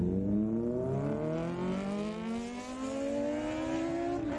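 A vehicle engine accelerating hard, its pitch climbing steadily, then dipping briefly near the end as it shifts up a gear and climbing again.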